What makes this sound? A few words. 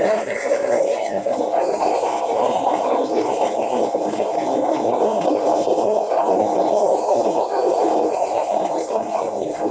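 waterfall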